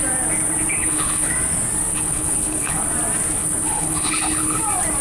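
Goats bleating a few times, once near the start and once near the end, over a steady high-pitched insect drone.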